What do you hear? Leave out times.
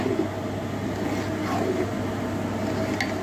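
Long steel ladle stirring watery curry gravy in a large aluminium pot, sloshing liquid with repeated clinks and scrapes of metal on metal.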